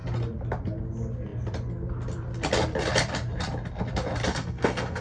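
Hard plastic clicking and rattling as a toy car-wash playset and its toy cars are worked by hand: irregular taps and clacks, sparse at first and busier from about the middle on.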